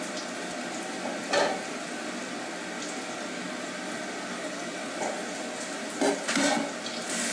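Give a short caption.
Cornstarch-coated pork pieces deep-frying in hot oil: a steady bubbling sizzle with a few sharp clicks of a ladle stirring in the pan.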